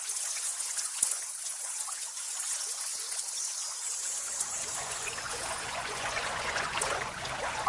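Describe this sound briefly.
Shallow spring-fed headwater stream of the Isar running and trickling over moss and stones, heard up close at the water's surface: a steady, hissy rush of water.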